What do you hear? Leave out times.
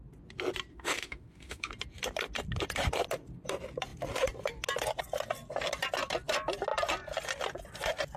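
Utility-knife blade cutting into an aluminium drink can: a run of sharp clicks and crackling scrapes as the thin metal wall is pierced and slit.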